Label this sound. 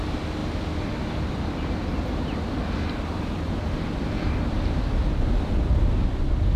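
jet engine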